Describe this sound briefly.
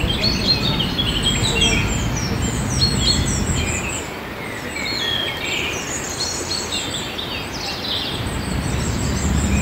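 Spring woodland birdsong.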